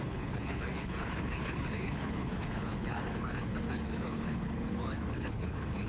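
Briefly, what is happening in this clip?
Steady, loud engine and road rumble heard from inside a moving passenger bus.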